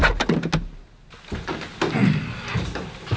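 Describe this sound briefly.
A door being handled and shut.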